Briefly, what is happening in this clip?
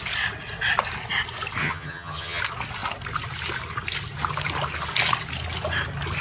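Water splashing and sloshing in a small plastic tub as a French bulldog wriggles around in it, with many quick splashes.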